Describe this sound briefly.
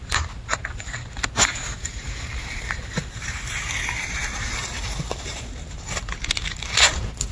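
Blue masking tape being peeled off the metal ID plate of a powder-coated engine case: faint, intermittent crackling and tearing.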